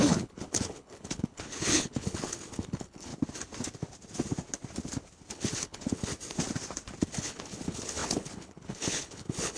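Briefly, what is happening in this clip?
Footsteps crunching through shallow snow while walking, an irregular run of short crunches.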